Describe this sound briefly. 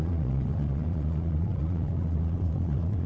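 The Airbus A350-1000's Rolls-Royce Trent XWB turbofans spool up to takeoff thrust, heard from inside the cabin.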